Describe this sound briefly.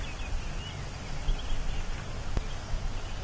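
Wind buffeting the microphone as an uneven low rumble, with a few faint, short high-pitched bird peeps scattered through.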